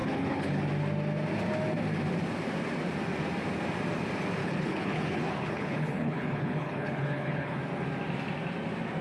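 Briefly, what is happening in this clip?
Scania DC9 9-litre inline five-cylinder turbo diesel and ZF Ecomat automatic gearbox, heard from inside the bus under acceleration.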